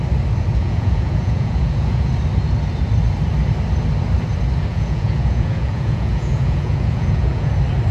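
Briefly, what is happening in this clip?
Steady low rumbling background noise of a large airport terminal hall, with no distinct individual sounds.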